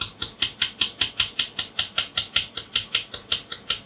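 A small XPS sample plate with powder on carbon tape tapped over and over against a paper wipe on a wooden bench, about five quick, even taps a second. It is knocking the loose excess powder off the mounted sample.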